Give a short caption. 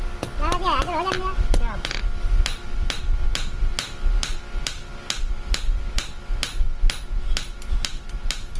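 Hand hammer forging a hot steel knife blank on a block anvil.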